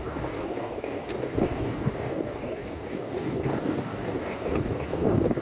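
Wind buffeting the microphone over choppy sea water splashing and slapping against the hull of a small sailing boat under way, with a few sharper slaps.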